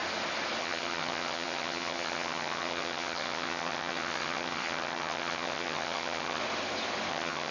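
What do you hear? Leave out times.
Steady rushing hiss of an electric pedestal fan running.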